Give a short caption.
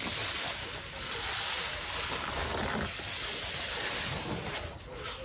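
African elephant bull feeding on grass: faint, irregular rustling and swishing as vegetation is pulled up and chewed.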